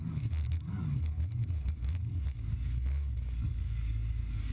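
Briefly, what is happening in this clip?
Kawasaki Ultra 300X jet ski's supercharged four-cylinder engine running at speed, with water rushing past the hull.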